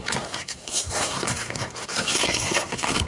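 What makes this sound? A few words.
paper pages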